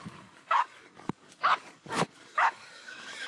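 Hunting dog barking in short, sharp barks about once a second, with a couple of brief sharp knocks between the barks.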